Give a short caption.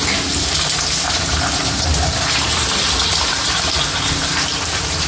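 Raw liver pieces going into hot oil with frying onions and sizzling steadily in a non-stick pan.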